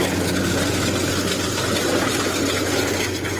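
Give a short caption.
Kubota DC-70 Plus combine harvester running steadily while cutting rice: an even engine drone mixed with the noise of the cutter bar and threshing machinery.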